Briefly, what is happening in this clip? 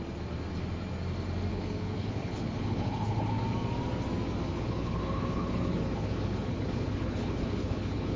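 A 1994 TMC RTS transit bus's Detroit Diesel Series 50 engine and Allison VR-731 automatic transmission under way, heard from inside the bus.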